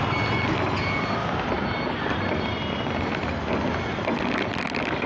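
City street traffic noise: a steady wash of passing vehicles, with a brief louder burst of noise about four and a half seconds in.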